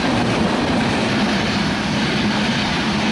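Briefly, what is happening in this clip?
Diesel-hauled passenger train passing at speed.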